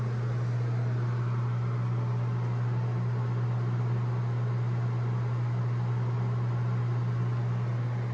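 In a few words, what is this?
hum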